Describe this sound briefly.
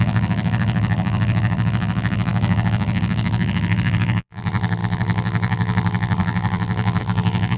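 Engine of a motorised outrigger boat running steadily under way, a fast, even putter.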